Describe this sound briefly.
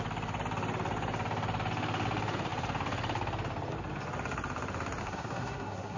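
Diesel engine of a homemade boat tractor running steadily under load with a fast knocking beat as the tractor churns through deep mud.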